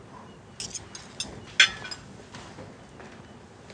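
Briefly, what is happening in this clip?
Cutlery and glassware clinking at a dining table.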